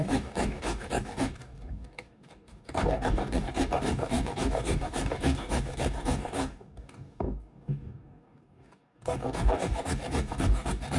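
Garlic being grated on a hand grater: quick, even rasping strokes, about five a second, in three runs with a pause about a second in and a longer one about six seconds in.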